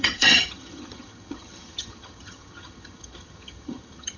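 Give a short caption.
Eating at the table.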